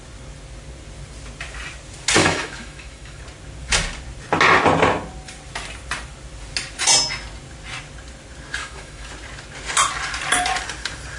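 Scattered clatters and rustles of hands handling thin lamp wire and a pair of pliers against chipboard and wooden battens, loudest a little before halfway through.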